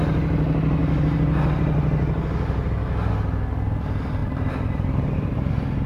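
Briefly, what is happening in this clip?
Motorcycle engine running steadily at road speed.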